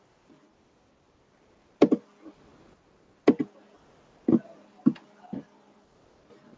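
About five sharp, irregularly spaced clicks of computer keys being struck while an equation is typed, close to the microphone.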